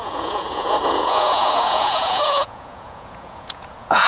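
Tea being poured from a porcelain teapot into a cup, a loud splashing pour that builds and stops abruptly after about two and a half seconds. About four seconds in comes a short slurping sip from the cup.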